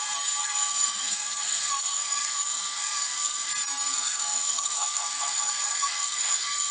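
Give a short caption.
Handheld electric car polisher with a foam pad running on a car's paint: a steady high whine over a rubbing hiss.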